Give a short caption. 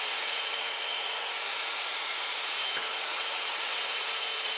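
Motor-driven wire wheel brush spinning against a rusty steel eccentric block from an Allis-Chalmers tractor wheel, scrubbing off corrosion.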